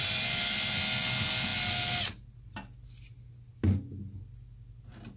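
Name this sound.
drill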